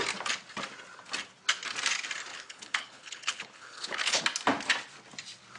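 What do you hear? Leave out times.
Cast-iron rear exhaust manifold of a 3800 V6 being wiggled off its studs and worked out past the firewall: an irregular run of metal clinks, clanks and scrapes.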